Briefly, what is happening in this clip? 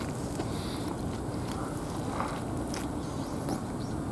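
A person eating roast chicken by hand: pulling the meat apart, biting and chewing, with a handful of short sharp clicks and smacks.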